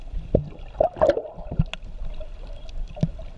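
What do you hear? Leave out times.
Underwater sound of shallow seawater, muffled through a camera's waterproof housing: sloshing and gurgling surge.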